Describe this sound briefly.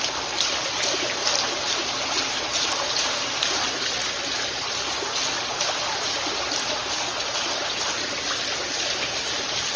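Bowl fountain's bubbler jet splashing and trickling steadily.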